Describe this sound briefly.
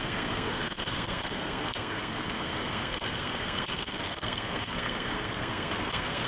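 Soft, steady outdoor night ambience like gently trickling water, with a few sharp little ticks scattered through.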